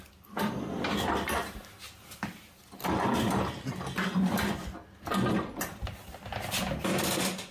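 Steel mower deck of a John Deere X320 being shoved back and forth under the tractor: scraping slides and metal knocks in several bursts a second or two apart as the deck catches on the frame.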